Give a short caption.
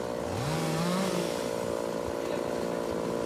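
Two-stroke chainsaw idling after the cut.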